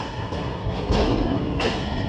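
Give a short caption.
Hockey play.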